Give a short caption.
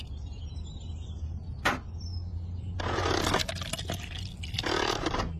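Wet cement mix being scraped and smoothed by hand with small tools: a run of short, wet scraping and slopping bursts with a few sharp clicks, over a low steady hum.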